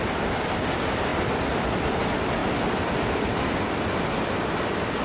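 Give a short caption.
Ocean surf: a steady, even rushing wash of waves.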